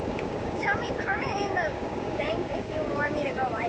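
Golf cart riding along with steady wind buffeting and rushing over the phone's microphone, and an indistinct voice over it.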